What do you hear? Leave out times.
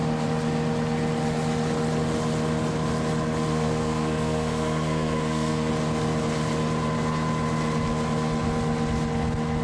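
Outboard motor pushing an inflatable boat, running at a steady pitch with a constant drone.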